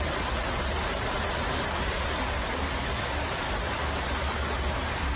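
Steady rushing noise from inside a vehicle driving through a flooded street, water churning and spraying around it over a low rumble.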